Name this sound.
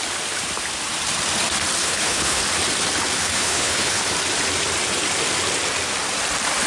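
stream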